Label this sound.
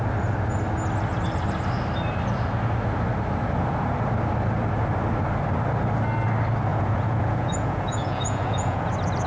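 locomotive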